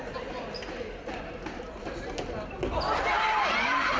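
Futsal ball being kicked and bouncing on a wooden indoor court, with echo from the hall. A sharper, louder kick comes just before three seconds in, followed by louder shouting.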